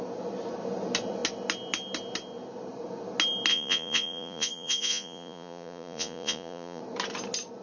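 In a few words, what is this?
hammer on anvil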